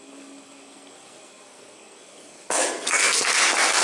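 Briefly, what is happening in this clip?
A final held note fades away.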